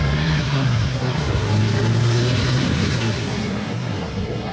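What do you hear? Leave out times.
A motor vehicle engine running.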